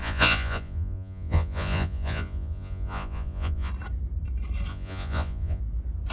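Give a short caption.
Digging in dump soil: a tool scraping and crunching through dirt and buried debris in irregular strokes, with occasional sharper clicks.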